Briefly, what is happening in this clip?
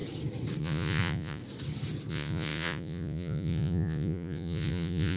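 Dry red dirt slab crumbled by hand, gritty soil and small pebbles crunching and trickling down in irregular patters, over a steady low hum.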